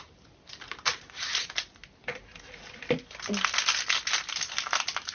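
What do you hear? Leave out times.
Thin clear plastic sweet packet crinkling in a child's fingers, in several irregular bursts with small clicks between quiet gaps.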